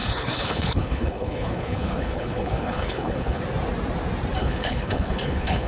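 Stick-welding arc crackling on an axle shaft, stopping abruptly about half a second in. Near the end, a chipping hammer starts striking the fresh weld to knock off slag: quick, ringing metal taps, about three a second.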